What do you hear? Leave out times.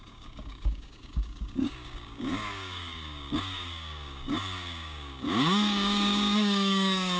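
Motocross bike engine idling at the starting gate, blipped with about eight short throttle revs that climb and fall back.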